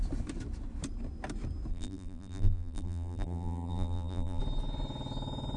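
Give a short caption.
Toyota AE86's 4A-G engine being started from inside the cabin: a few sharp switch clicks.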